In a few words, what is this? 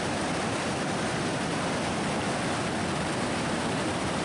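stream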